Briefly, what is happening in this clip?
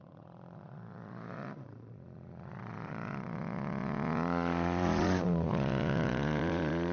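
BMW R80 RT motorcycle's air-cooled flat-twin boxer engine accelerating, its note climbing in pitch.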